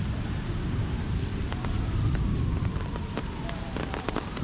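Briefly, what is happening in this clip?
Rain falling during a thunderstorm.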